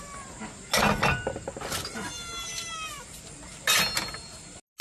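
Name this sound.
wood strikes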